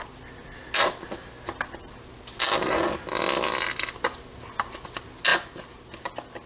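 Plastic squeeze bottle of yellow mustard being squeezed out, squirting in bursts: a short one about half a second in, then a longer one lasting about a second. After that come a few sharp clicks, one of them loud.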